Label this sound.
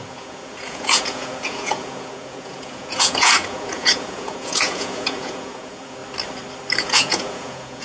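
scissors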